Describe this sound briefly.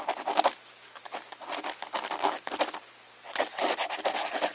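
Crayon scratching across paper in three stretches of quick strokes, with short pauses between them.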